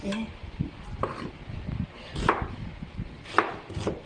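A kitchen knife slicing a red onion, the blade knocking down onto the cutting board at an uneven pace, roughly once a second, with two strikes louder than the rest.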